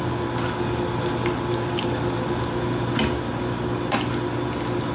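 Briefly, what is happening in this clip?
Thick creamy cheese sauce with broccoli simmering in a pan on the stove, bubbling with many small wet pops over a steady low hum.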